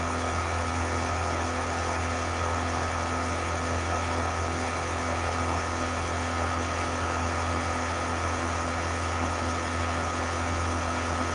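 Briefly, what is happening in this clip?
12-volt All-Top 150 PSI air compressor running steadily with a loud hum, pumping up a 2-gallon air tank as the pressure climbs.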